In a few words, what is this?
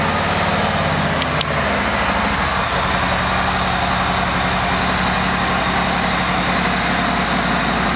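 motorcycle engine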